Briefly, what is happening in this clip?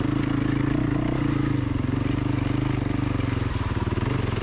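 An engine running steadily, its pitch wavering up and down a few times.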